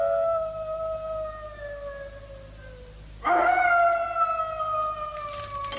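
A wolf howling twice: two long calls, each sliding slowly down in pitch, the second starting about three seconds in.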